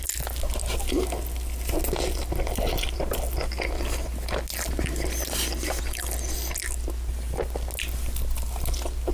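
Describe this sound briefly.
Close-miked chewing and biting of a McMuffin breakfast sandwich: irregular wet mouth smacks and lip clicks.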